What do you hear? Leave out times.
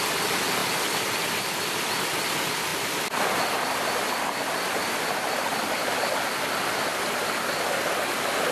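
Steady rushing of running water, like a stream flowing.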